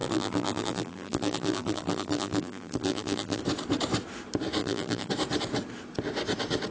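A coin scratching the coating off a lottery scratch-off ticket, in rapid back-and-forth strokes with a few short pauses.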